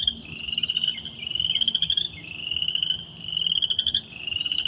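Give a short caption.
Chorus of spring peepers.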